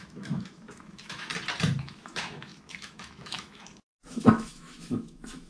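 Small Maltese dogs moving about on a wooden floor, claws ticking in many quick light taps, with a few brief low whines. About two-thirds through there is one louder short sound.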